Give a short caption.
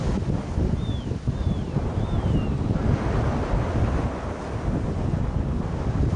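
Strong wind buffeting the microphone over a choppy sea with waves washing, a loud, uneven rumble.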